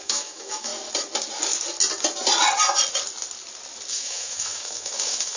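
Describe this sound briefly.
Egg omelette sizzling and crackling in a hot non-stick frying pan, with a few scrapes and taps of a spatula against the pan as the omelette is lifted and folded.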